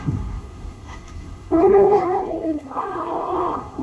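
A baby makes two drawn-out, whiny vocal sounds, one after the other in the second half. The second wavers up and down in pitch.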